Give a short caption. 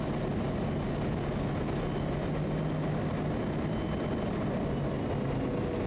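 Quest Kodiak 100's Pratt & Whitney PT6A turboprop engine and propeller running steadily at approach power, heard from the cockpit.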